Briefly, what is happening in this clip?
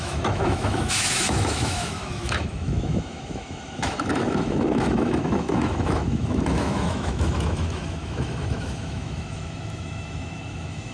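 McNeilus rear-loader garbage truck's CNG engine running under hydraulic load while the packer blade cycles through the hopper, compacting wet trash.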